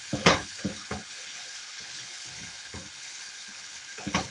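Pieces of meat in soy sauce sizzling steadily in a non-stick frying pan while a wooden spatula stirs them. The spatula knocks and scrapes against the pan several times, loudest about half a second in and again near the end.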